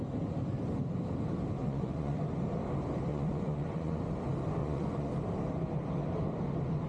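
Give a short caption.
Nankai Railway commuter train in motion, heard from inside the passenger car: a steady low rumble of wheels and running gear on the rails.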